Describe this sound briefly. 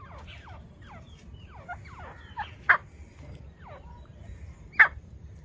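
Caged grey francolin (teetar) calling.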